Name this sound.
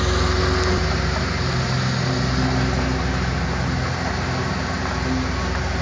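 road roller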